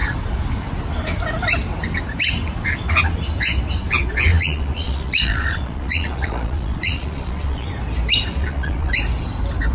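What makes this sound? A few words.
lorikeet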